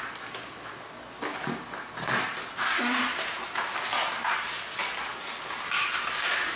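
Sheets of origami paper being handled and moved over a tabletop: irregular rustling and crinkling, busiest from about one and a half seconds in.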